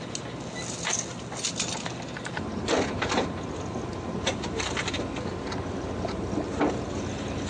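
Scattered clicks, rattles and sharp metallic knocks as crew handle the cockpit door and fittings of a parked UH-60 Black Hawk helicopter, with two louder knocks about two and a half and six seconds in, over a faint steady hum.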